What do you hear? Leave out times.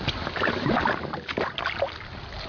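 Water splashing and sloshing in an ice-fishing hole as a released small walleye kicks its way down through it.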